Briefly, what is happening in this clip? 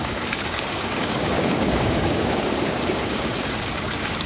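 Lake Michigan waves breaking and washing in over a stony shore, water rushing and trickling among the rocks.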